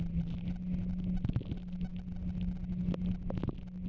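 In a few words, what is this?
jet ski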